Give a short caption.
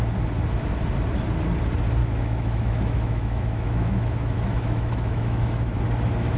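Steady engine and tyre-on-road drone heard inside a moving car's cabin, with a constant low hum.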